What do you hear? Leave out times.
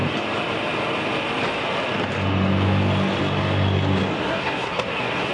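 Electromatic Tamper Mark II track tamping machine working: its engine and hydraulics run loudly and continuously.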